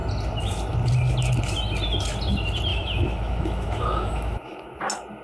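Birds chirping in a quick run of short falling calls over a steady low outdoor background. The background cuts off abruptly about four seconds in, followed by a single sharp clink.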